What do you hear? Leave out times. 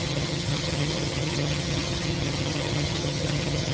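Crab legs and shrimp sizzling in hot oil in a wok, a steady hiss throughout, over a steady low hum.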